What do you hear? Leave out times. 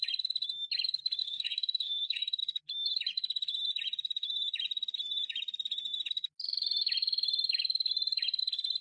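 Prinias (prenjak), male and female, calling.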